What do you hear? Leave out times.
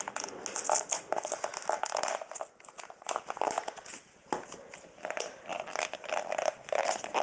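Clear plastic tub of sandwich filling having its lid and seal worked off by hand: irregular plastic crinkling, crackling and clicks, with brief pauses part-way through.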